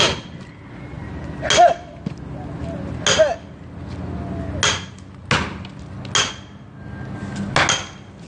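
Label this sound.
axe chopping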